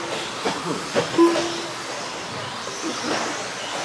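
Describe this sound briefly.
Several 1/10-scale electric stadium trucks with 13.5-turn brushless motors racing on an indoor dirt track: motor whine rising and falling with throttle, over the rush of tyres on dirt.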